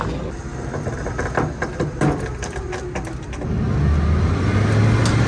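Pickup truck engine revving up under load as it pulls on a strap, the hum building over the last two seconds. A single sharp knock comes a couple of seconds in.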